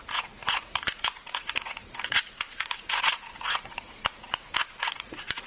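A 2x2 Rubik's cube being scrambled by hand: its plastic layers turn rapidly, giving a quick, irregular run of clicks and clacks.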